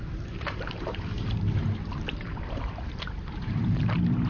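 Kayak paddle strokes, with water splashing and dripping off the blades in short irregular ticks over a low rumble of wind and water on the microphone. A low hum rises near the end and is the loudest part.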